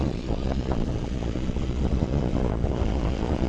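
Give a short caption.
Wind buffeting the microphone while riding fast down an asphalt road: a loud, steady, rumbling rush.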